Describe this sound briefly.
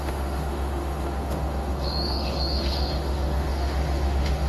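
A small bird calling in three short bursts of high whistled notes, each note dipping sharply down in pitch and back up, over a steady low rumble.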